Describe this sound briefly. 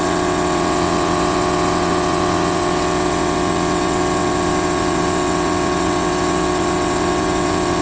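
Aquarium pump running: a steady electric hum made of several held tones.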